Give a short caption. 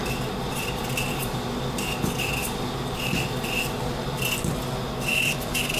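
Paring knife peeling a raw potato held in the hand.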